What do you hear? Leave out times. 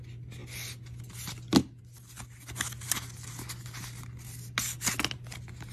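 Packaging being opened and handled by hand.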